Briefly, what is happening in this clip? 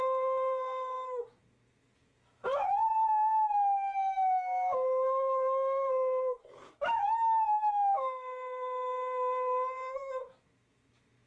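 A husky howling.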